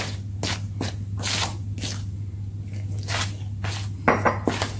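Hands kneading flour and water into dumpling dough in a plastic bowl: soft, irregular squishing and rubbing strokes, a little louder about four seconds in.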